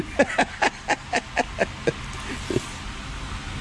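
A man laughing: a run of short breathy 'ha' bursts, about four or five a second, that tails off after about two seconds into a few scattered ones.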